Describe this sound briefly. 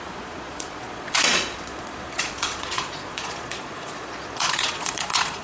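A hard chew bone clacking and knocking on a tiled floor as a puppy fetches and noses it about.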